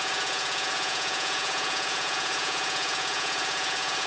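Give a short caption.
Small air-cooled petrol engine running at a steady speed, driving the hydraulic pump of a homemade firewood processor.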